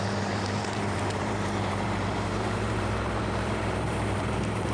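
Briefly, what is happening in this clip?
Tracked armoured vehicles' engines running and their tracks moving as they drive off along a gravel track.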